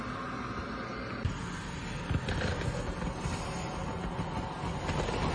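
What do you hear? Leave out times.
Anhydrous ammonia escaping under pressure from a leaking tanker truck: a loud, steady rushing hiss that holds throughout, with a couple of brief clicks.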